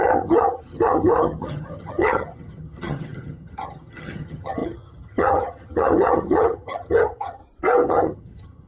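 Dog barking repeatedly in quick bursts, with a lull of a few seconds midway.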